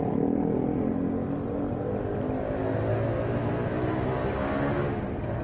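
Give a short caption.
Motorcycle engines idling at a stop, a steady running hum.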